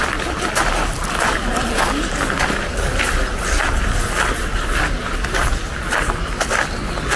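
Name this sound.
footsteps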